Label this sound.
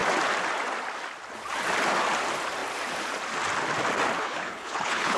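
stream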